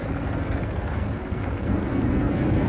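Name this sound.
engine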